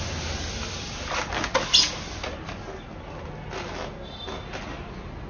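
Foam packing pieces and a metal strap bracket being pulled off a water heater's plastic body: rubbing and scraping, with a few knocks, the loudest one sharp about one and a half seconds in.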